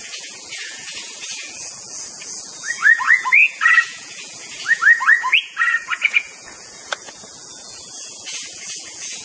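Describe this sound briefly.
White-rumped shama (murai batu) singing in separate phrases: a quick run of about eight rising notes, loud whistled phrases, a held whistle, and clusters of quick notes, over a steady high hiss.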